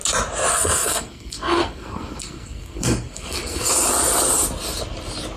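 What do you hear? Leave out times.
Two people slurping and chewing spicy instant noodles, with short wet slurps and a few sharp clicks.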